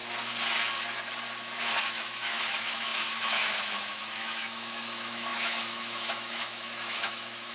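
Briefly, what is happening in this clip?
Small electric forage shredder running with a steady hum while cassava stems are fed into it and chopped, with frequent sharp cracking and crunching. Its pitch sags briefly a few times as the stems load the motor.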